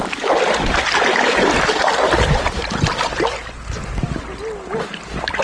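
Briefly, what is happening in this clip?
Water splashing and sloshing as a hand scoop net is pushed and swept through a shallow stream, in uneven bouts.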